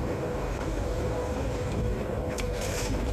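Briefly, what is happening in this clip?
Watermelon being bitten and chewed up close.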